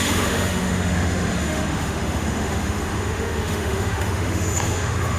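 2007 Suzuki GSR600's inline-four engine idling steadily through its stock exhaust.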